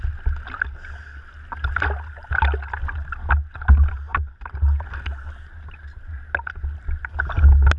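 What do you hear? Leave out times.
Choppy sea water slapping and splashing irregularly against a camera held at the surface.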